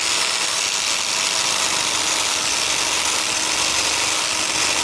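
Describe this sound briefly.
Biax electric power scraper running steadily, its reciprocating blade cutting cast iron on the planer-base ways to lay in a crosshatch pattern.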